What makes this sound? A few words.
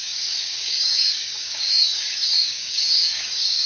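insects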